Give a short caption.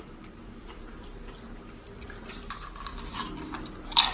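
Crunchy plantain chips being bitten and chewed: a run of short crisp crunches, with a few louder sharp knocks.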